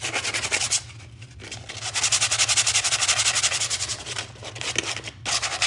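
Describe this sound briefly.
Sandpaper rubbed by hand along the edges of pine boards to smooth them: scratchy back-and-forth strokes.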